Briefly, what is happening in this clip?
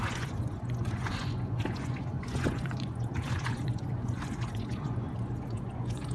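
Gloved hand squishing and turning chicken pieces in a thick, wet tomato-and-chili marinade in a bowl: irregular wet squelches and smacks, over a faint steady low hum.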